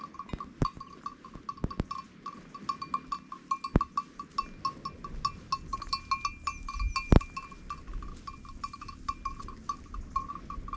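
Goat bells clinking unevenly and almost without pause as a small herd of goats walks across the road, with a few sharper knocks, the loudest about seven and a half seconds in.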